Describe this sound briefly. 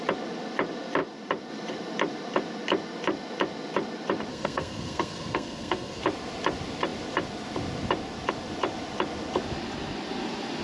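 Knife chopping garlic on a wooden cutting board.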